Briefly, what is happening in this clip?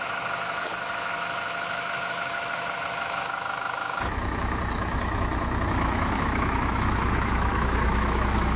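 WPL RC model trucks driving over dirt: a steady whine from their electric motors and gears.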